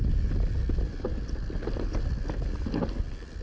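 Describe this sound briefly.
Hope HB160 mountain bike ridden fast down a dirt forest trail: steady tyre rumble with the frame and components rattling and knocking over roots and bumps.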